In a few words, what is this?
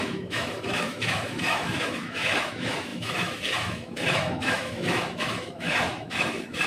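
stirring food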